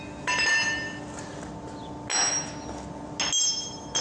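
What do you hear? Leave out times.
Steel tow bar parts (the cross bar, side brackets and tow ball) set down one after another on a concrete floor: about ten metallic clanks and clinks, several ringing briefly.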